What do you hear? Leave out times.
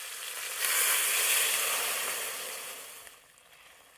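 Lamb and whole spices sizzling in a hot steel pot.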